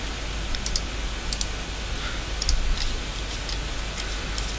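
Computer mouse clicking a few times at irregular intervals, faint, over a steady low hum and hiss.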